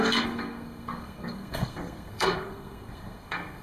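Light handling clicks and knocks as a metal square is set against the plates of a fabricated door hinge. The sharpest click comes about two and a half seconds in, with a softer one near the end.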